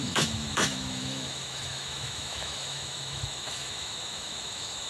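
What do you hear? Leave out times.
A nail being hammered into a birch log.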